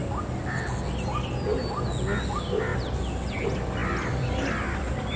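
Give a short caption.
Birds chirping all around.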